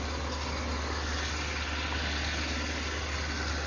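Engine of a homemade Vietnamese rice combine harvester, about 120 horsepower, running steadily with a deep hum while it cuts rice. Faint short high chirps repeat about three times a second.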